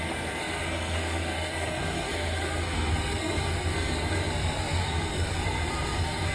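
Hovercraft running steadily: a deep hum from its engine and fans under a loud rushing noise.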